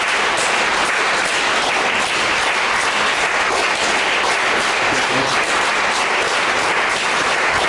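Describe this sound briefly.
A group of people hand-clapping in a rhythm exercise.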